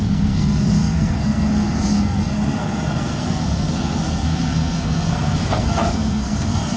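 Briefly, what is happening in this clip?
Caterpillar 320C excavator's diesel engine running steadily as it digs, with a few sharp knocks of rock and soil.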